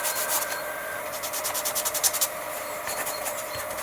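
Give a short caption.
Fine pen tip scratching across paper in short runs of strokes, with paper rubbing under the hand; fairly quiet.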